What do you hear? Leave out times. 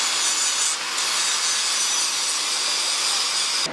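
Angle grinder with an abrasive disc grinding a curved metal band, a steady, high-pitched grinding.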